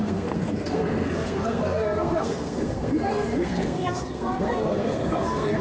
Mont-Saint-Guibert, Belgique - Soapbox race
A soapbox race in Mont-St-Guibert. A little girl is crying.